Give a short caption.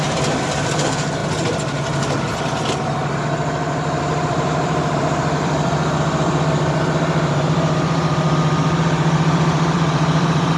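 An engine idling steadily.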